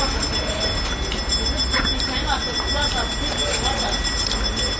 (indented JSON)
{
  "title": "Piazza Stazione, Parabiago, Stazione",
  "date": "2007-09-15 15:57:00",
  "description": "stazione (settembre 2007)",
  "latitude": "45.55",
  "longitude": "8.95",
  "altitude": "182",
  "timezone": "Europe/Rome"
}